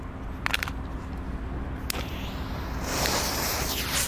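Firecracker fuses being lit: two light clicks, then about three seconds in a hiss of about a second as the flame takes the fuses.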